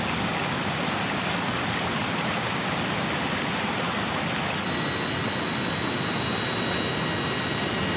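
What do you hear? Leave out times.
Steady, heavy rush of water, the sound of a strong downpour or a fast river current.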